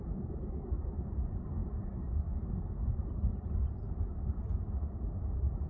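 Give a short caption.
Low, choppy rumble of wind buffeting the microphone outdoors, with no bleating from the sheep.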